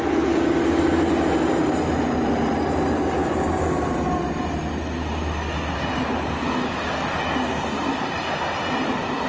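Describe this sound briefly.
Coaches of a train rolling past with rail clickety-clack.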